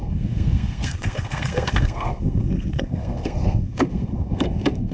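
Wind rumbling on the microphone over water splashing beside a kayak as a small hooked redfish thrashes at the surface, with a few short, sharp splashes near the end.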